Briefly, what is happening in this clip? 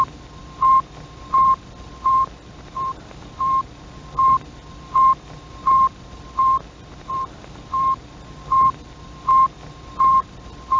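Recorded radio beacon signal of the Sputnik 1 satellite.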